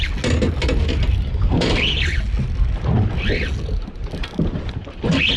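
Wind and water rumble on a small open boat, with clicks and knocks from a spinning reel being handled and wound, and a short high squeal that rises and falls about every two seconds.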